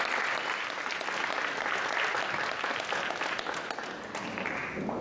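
Audience applauding, many hands clapping irregularly, the clapping thinning and fading out toward the end.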